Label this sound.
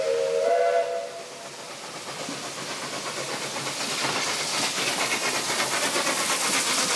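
steam locomotive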